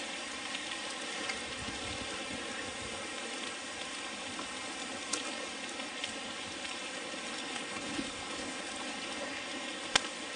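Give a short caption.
Steady sizzling hiss with a few sharp pops, from cooking over a burning Swedish torch log.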